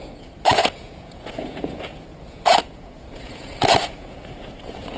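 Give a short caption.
Airsoft rifle fired in single shots.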